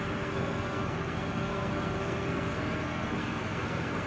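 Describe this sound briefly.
Engine of a heavy vehicle running steadily at an even speed.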